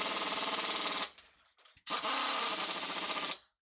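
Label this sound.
impact wrench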